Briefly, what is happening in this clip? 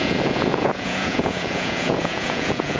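Open safari vehicle's engine revving hard as it tries to drive out of deep mud, its wheels failing to get grip.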